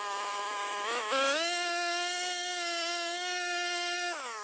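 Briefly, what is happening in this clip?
Backpack brush cutter engine running at high speed. Its pitch dips and recovers several times as the cutter works through the weeds.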